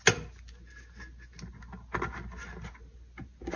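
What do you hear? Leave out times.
Plastic wire-harness connectors being handled and pushed onto a refrigerator control board, giving a string of sharp clicks and knocks at irregular intervals, with faint rustling of wires between them.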